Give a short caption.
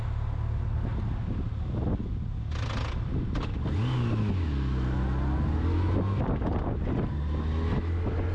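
A vehicle's engine running steadily while under way.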